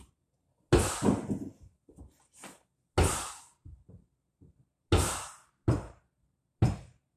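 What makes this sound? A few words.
hand tools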